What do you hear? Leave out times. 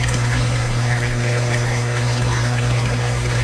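Water steadily trickling and pouring in a saltwater aquarium's sump and refugium, over a constant low hum.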